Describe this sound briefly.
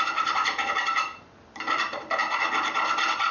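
Small hand file scraping inside the cut end of a half-inch copper pipe in quick back-and-forth strokes, deburring the edge.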